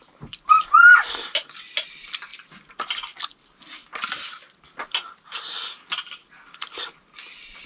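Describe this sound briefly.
Clicks and scrapes of someone eating from a plate, scooping food with a hand or utensil, with chewing in between.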